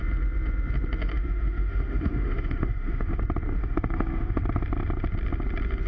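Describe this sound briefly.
Cessna 182T's six-cylinder Lycoming IO-540 engine and propeller running at low power, heard from inside the cockpit as the plane rolls out after landing.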